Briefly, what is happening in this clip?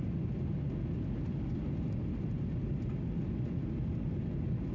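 Cabin noise in a Boeing 737 on final approach with flaps fully extended: a steady low rumble of engines and airflow over the wing.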